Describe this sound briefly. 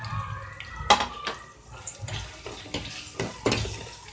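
Spoon stirring spice powders into frying masala in a steel pot, with sharp knocks and scrapes of the spoon against the pot over a sizzling hiss.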